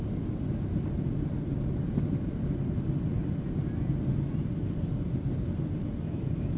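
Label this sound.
jet engine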